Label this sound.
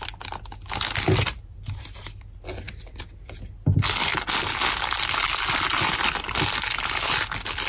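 plastic bag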